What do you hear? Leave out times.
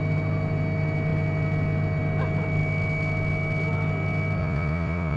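Mi-2 helicopter's twin turboshaft engines and rotor running steadily in flight, heard inside the passenger cabin: a loud, constant drone with several steady whining tones.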